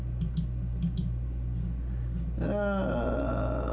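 A few quick computer mouse clicks over a low steady hum, followed about two and a half seconds in by a drawn-out hesitant "uh".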